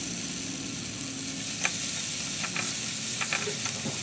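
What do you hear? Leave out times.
Garlic and shallots sizzling in hot oil in a nonstick wok, stirred with a spatula that scrapes and taps the pan.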